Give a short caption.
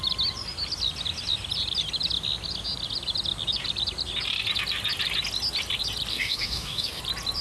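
Dense chorus of high, quick chirping from birds and insects.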